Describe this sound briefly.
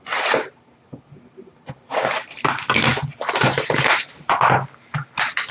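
A sealed box of hockey trading cards being torn open by hand, its wrapping and cardboard crinkling and tearing in irregular bursts. A few short bursts come first.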